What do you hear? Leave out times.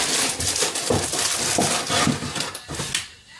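Kitchen handling noises: rustling and light knocks and scrapes as a sugar packet and a plastic container are handled while sugar is measured out.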